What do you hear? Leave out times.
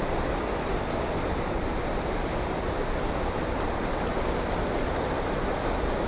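Steady rushing of heavy water released through a dam, churning in the tailwater. The noise is even, with no breaks.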